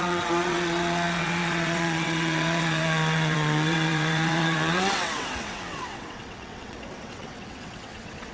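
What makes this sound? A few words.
small engine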